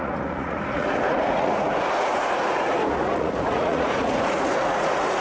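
Electric ice-racing car (Audi-bodied Trophée Andros racer) sliding through a snowy corner: a steady rushing noise of tyres scrabbling on ice and snow and spray flung up, swelling about a second in, with no engine note.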